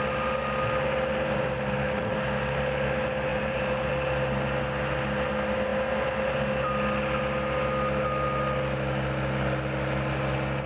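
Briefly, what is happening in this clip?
Cat skid steer loader's diesel engine running steadily under work, with a steady whine over it.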